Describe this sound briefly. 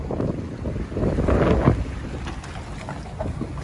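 Gusty wind buffeting the microphone over choppy harbor water slapping against floating docks that are rocking hard, in uneven swells.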